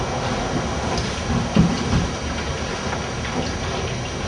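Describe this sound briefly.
Steady hiss of room and recording noise, with a few soft knocks and taps.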